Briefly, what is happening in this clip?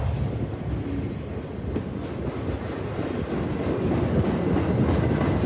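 Double-stack intermodal freight cars rolling past at track side: a loud, steady rumble of steel wheels on the rails that swells and eases as the cars go by.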